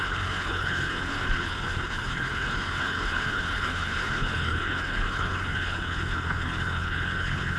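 Quad bike (ATV) engine running at a steady pitch while riding, with two short sharp clicks, one about one and a half seconds in and one near the end.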